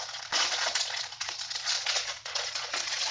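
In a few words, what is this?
plastic wrapper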